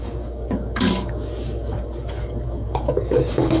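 A spoon clinking against a glass bowl of melting chocolate: one sharp clink about a second in, then a few lighter knocks near the end.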